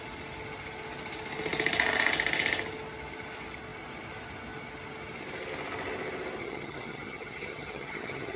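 Wood lathe running with a steady motor hum while sandpaper is held against the spinning oak burl hollow form, a soft rubbing hiss over the hum. A louder, buzzy rasp lasts about a second, around one and a half seconds in.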